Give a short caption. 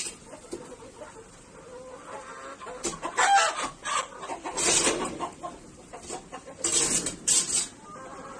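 A flock of brown hens clucking and calling in their pen.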